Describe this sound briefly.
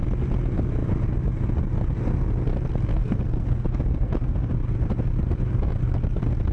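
Harley-Davidson touring motorcycle's V-twin cruising at a steady highway speed: a loud, steady low engine drone mixed with wind and road rush.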